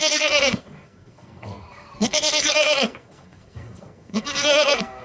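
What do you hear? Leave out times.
Domestic goat bleating.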